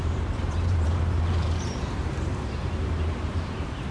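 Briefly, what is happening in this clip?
City park ambience.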